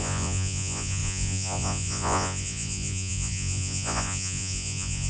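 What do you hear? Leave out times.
Night insect chorus, a steady high trill of crickets, with a few soft knocks and rustles from gear being handled in a car's open boot.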